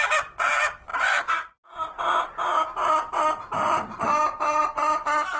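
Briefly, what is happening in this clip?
Chickens, hens with a rooster, clucking in long runs of rapid clucks, with a few short pauses.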